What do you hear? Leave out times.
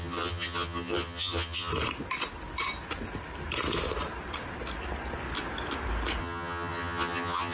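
Close-up crunchy chewing of Sichuan spicy dried radish: a steady run of sharp, crisp crunches.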